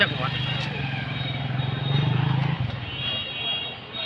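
A vehicle engine running steadily with a low hum, swelling about two seconds in and fading out by three seconds, under voices.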